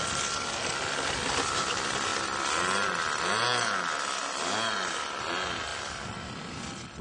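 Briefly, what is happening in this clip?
Radio-controlled model aeroplane's motor and propeller whining in flight.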